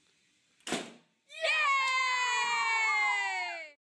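A balloon pops with a single sharp bang about a second in. Then comes a child's long, high-pitched shriek, held for over two seconds and sliding slowly down in pitch.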